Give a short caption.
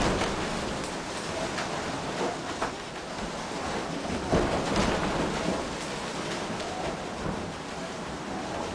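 Sailing catamaran in rough seas heard from inside its cabin.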